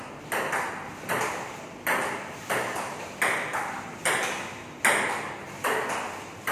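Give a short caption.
Table tennis rally.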